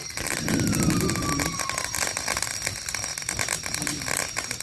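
Wood fire crackling and popping in a small metal brazier: a dense, irregular run of sharp crackles with sparks flying.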